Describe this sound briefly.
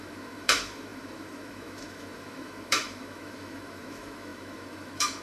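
Metal kitchen tongs clacking against a metal baking tray and a china plate as croquettes are picked up and set down.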